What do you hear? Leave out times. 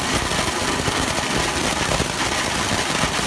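Compressed-air dislodger hose blasting inside dust-filled ductwork: a loud, steady rush of air with a dense crackle of dust and debris being driven loose.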